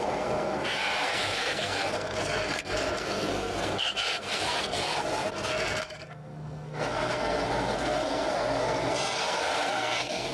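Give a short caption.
Bench drill press running and its bit cutting into a wooden board, a steady motor hum under the rasping of the cutter in the wood.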